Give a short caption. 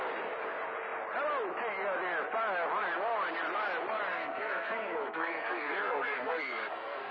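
CB radio receiving skip on channel 28: several distant stations' voices come through the receiver's speaker at once, overlapping and hard to make out, with steady whistling tones running under them.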